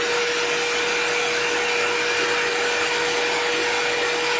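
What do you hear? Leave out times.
Electric motor spinning a rusty steel pin in its chuck while a strip of abrasive cloth is pressed against it: a steady motor hum with a rough sanding hiss.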